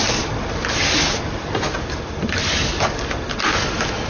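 Paper being rubbed and pressed flat by hand as a glued flap is smoothed down, a soft rubbing hiss, with a few light taps and one sharper tap shortly before the end.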